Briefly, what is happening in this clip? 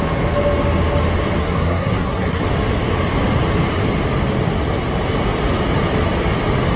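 GWR Class 800 bi-mode train passing close along the platform on its underfloor diesel engines: a steady low engine hum with a thin high whine and wheel noise on top.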